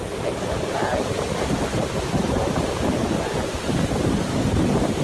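Ocean surf washing up a sandy beach, foaming water rushing in and draining back in a steady hiss, with wind rumbling on the microphone.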